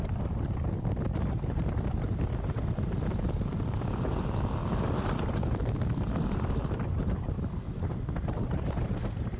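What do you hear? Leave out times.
Small aircraft engine running through the landing with heavy wind noise.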